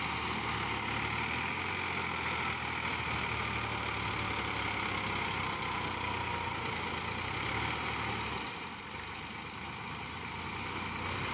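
Farm tractor's diesel engine running hard under load as it tries to pull a loaded sand trolley out of soft sand where its rear wheels are dug in. The engine eases off about eight and a half seconds in and picks up again near the end.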